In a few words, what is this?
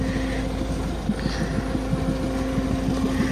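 SUV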